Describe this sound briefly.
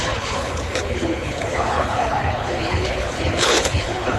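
Café room noise: faint background voices over a steady low hum.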